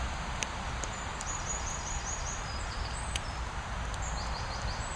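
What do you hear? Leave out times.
Steady outdoor background of low rumble and hiss.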